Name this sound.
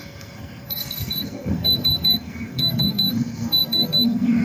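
diamond tester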